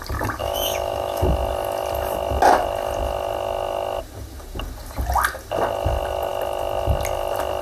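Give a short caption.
Waterlogged sneakers stepping and squelching in shallow bathtub water.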